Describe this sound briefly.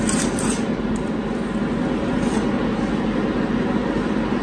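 A wire whisk stirring custard in an aluminium saucepan.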